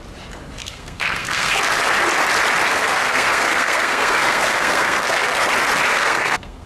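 Audience applauding, starting about a second in and cutting off suddenly a second before the end.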